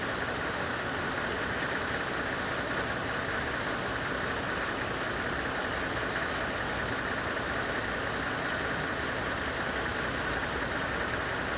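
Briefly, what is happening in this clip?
Vintage diesel locomotive's engine running steadily as the locomotive moves slowly along the track.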